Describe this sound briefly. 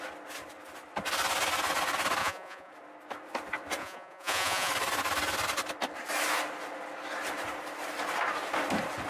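Large slabs of upholstery foam being handled and pushed into a settee berth.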